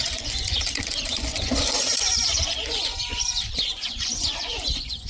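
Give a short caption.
Livestock bleating.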